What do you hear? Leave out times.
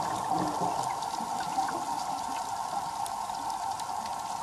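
Underwater ambience.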